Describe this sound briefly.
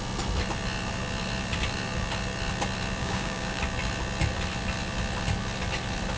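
Model Keikyu 2100 electric train under computer control, its motor and power supply giving a steady electrical hum with scattered light clicks as the train creeps slowly along the track.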